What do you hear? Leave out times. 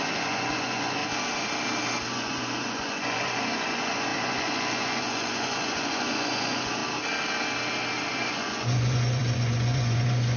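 A sequence of woodworking power tools on a cypress sheath board. A drill press drills with a deep steady hum.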